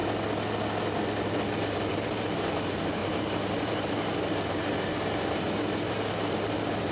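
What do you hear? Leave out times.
Zenith STOL CH701 light aircraft in cruise, heard from inside the cockpit: a steady engine and propeller drone under rushing air noise.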